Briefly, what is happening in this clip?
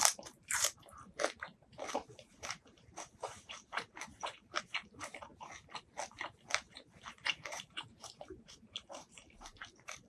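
Close-miked chewing and crunching of spicy squid salad and raw green vegetables: a continuous run of crisp bites and wet chewing.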